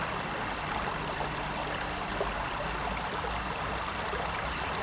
TaoMi River, 桃米里 Nantou County - Next to the stream
Bird calls, Stream sound
Zoom H2n MS+XY
Nantou County, Puli Township, 桃米巷29號, 30 April